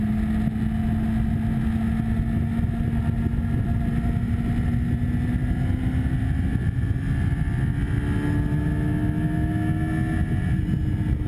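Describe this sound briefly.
A sport motorcycle's engine under way on track, heard onboard over heavy wind rush.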